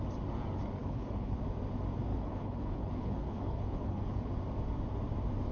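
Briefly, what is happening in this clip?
Datsun 810 Maxima's engine and tyres droning steadily, heard inside the cabin as the car rolls slowly over wet pavement.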